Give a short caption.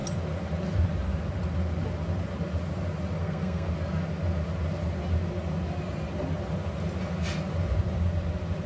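Gas stove burner flame running with a steady low rumble as a roti is held over it to puff, with a few faint light clicks.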